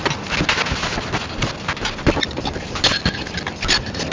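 Steel C-clamps being handled and tightened on a laminated wooden beam: irregular metal clicks, knocks and scrapes against the wood, with a sharper knock about two seconds in.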